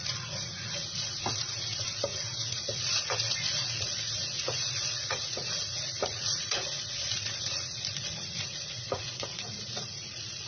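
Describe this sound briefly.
Chopped garlic and ginger slices sizzling in hot oil in a non-stick pan. A utensil stirs them with scattered sharp clicks against the pan.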